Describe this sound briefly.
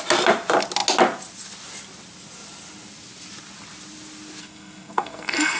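Irregular sharp clicks and taps of rubber loom bands being stretched over and snapping onto the plastic pegs of a rubber-band loom.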